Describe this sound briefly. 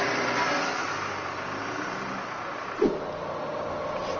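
Bus engine running, heard from inside the bus.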